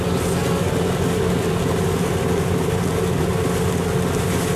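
Steady drone of a ship's engine with a rush of wind, heard on board a vessel crossing a harbour.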